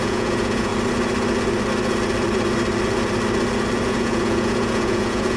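Film projector running: a steady mechanical whirr with a fast, even flutter.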